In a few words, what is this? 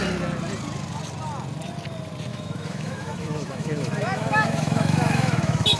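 motorcycle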